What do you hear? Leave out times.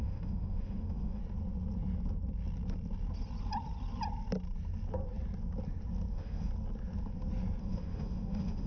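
Wind buffeting a bike-mounted action camera's microphone at racing speed on a cyclocross course, a steady low rumble with scattered knocks and rattles from the bike over rough dirt and grass.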